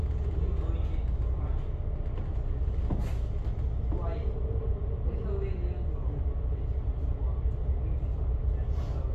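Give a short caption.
Cabin noise aboard an Alexander Dennis Enviro500 double-decker bus on the move: a steady engine and road rumble with rattles and clicks from the bodywork.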